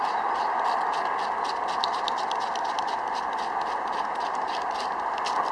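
Knife blade scraping birch bark, a quick irregular run of short dry scratches, over a steady hiss.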